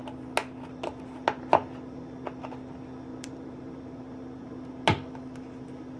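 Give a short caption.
Plastic screw cap and spout of a cardboard almond-milk carton being twisted and pulled open by hand.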